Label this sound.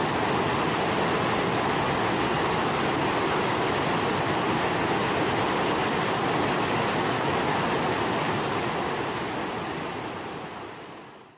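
stream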